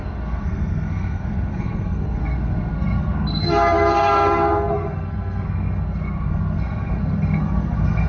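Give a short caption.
A Caltrain diesel-hauled train approaching and passing.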